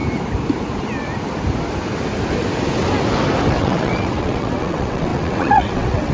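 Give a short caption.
Sea surf washing and breaking steadily in the shallows. A few short high-pitched cries sound over it.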